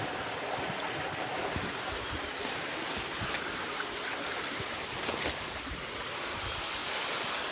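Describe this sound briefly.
Small spring-fed waterfall, about six metres high, with its water rushing and splashing in a steady, even noise.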